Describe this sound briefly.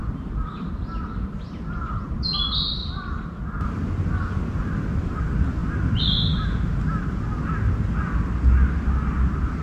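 Birds calling in woodland.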